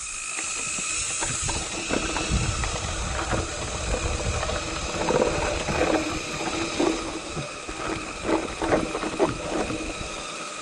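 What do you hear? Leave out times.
Mountain bike on a rough trail: freewheel ratchet ticking and frame and parts rattling.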